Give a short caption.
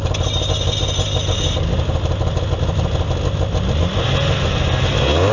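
Snowmobile engine idling unevenly.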